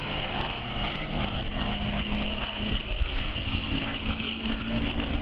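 North American P-51 Mustang's piston engine droning overhead in flight, its pitch rising slightly over the last couple of seconds.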